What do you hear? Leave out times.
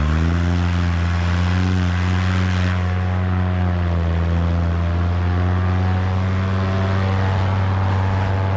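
Paramotor engine and propeller idling with a fast, even pulsing.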